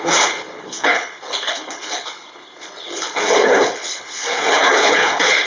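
Craft supplies being rummaged through and handled: a few light knocks and clicks with two stretches of rustling, and a sharp click just before the end.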